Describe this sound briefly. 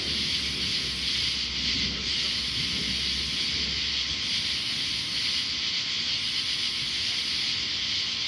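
Steady high hiss of night-time outdoor air during a thunderstorm.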